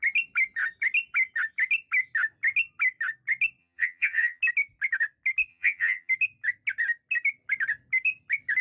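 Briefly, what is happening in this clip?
Yellow-vented bulbul singing loudly in bursts of quick, sharp chattering notes.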